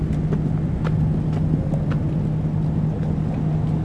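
Fire truck engine running with a steady low drone, with scattered light clicks and knocks over it.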